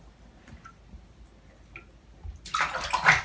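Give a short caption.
Bathwater splashing and sloshing as hands work brass French horn slides and a vinyl cleaning snake in a soapy tub.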